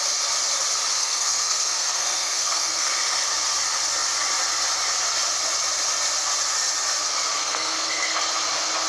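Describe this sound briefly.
Large sawmill band saw ripping lengthwise through a log, a loud, steady hiss of the blade cutting through the wood.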